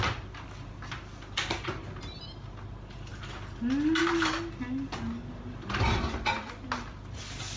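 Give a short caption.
Kitchen clatter: a few scattered knocks and clinks of pots and utensils.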